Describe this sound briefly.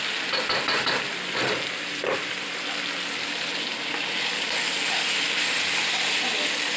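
Beef, onions and carrots sizzling steadily in a hot wok while being stir-fried with a wooden spatula. A quick run of sharp clacks.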